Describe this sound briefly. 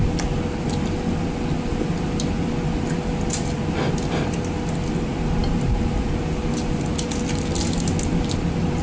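Cooked crab being picked apart by hand over a plate: scattered small clicks and cracks of shell and fingers against the dish, over a steady low hum with a faint constant tone.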